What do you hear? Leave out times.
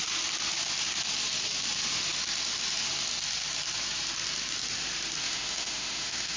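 N-gauge model train, a KATO ED79 electric locomotive hauling ten passenger cars, rolling past on TOMIX plastic-roadbed track: a hissing rumble of small wheels with rapid clicking.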